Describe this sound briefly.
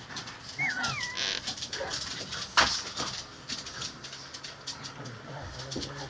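Tricolour King Charles spaniel puppies play-fighting.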